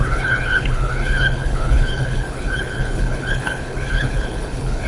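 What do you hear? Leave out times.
Birds calling over a steady rushing background.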